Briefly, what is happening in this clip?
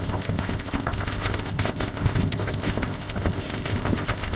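Steady rain, with many individual drops ticking, over a continuous low rumble.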